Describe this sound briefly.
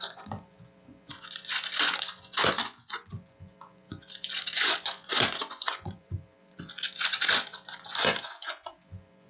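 Foil trading-card packs being torn open and crinkled by hand, one pack after another.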